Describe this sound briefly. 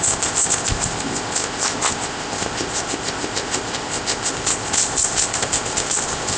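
Guinea pig gnawing and crunching on a raw carrot held in a hand.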